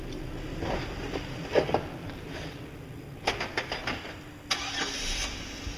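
Jeep Wrangler's engine running at low crawl speed, a steady low rumble, with scattered clicks and knocks, a cluster of them about three and a half seconds in, as it works slowly over the muddy, rutted trail.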